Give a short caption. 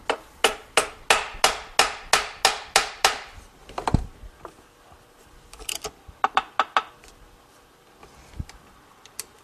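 Sharp metal clicks from a homemade steel case-splitter puller being handled and fitted on its threaded rods against a motorcycle engine case.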